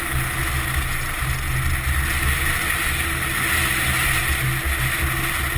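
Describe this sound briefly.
Wind buffeting and road noise on a GoPro Hero2 mounted outside a moving Infiniti G35.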